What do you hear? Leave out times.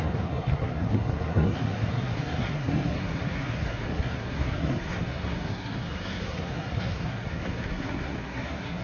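Transnet Class 35-800 EMD diesel locomotives running in multiple, their engines giving a steady low drone, with empty flat wagons rolling past.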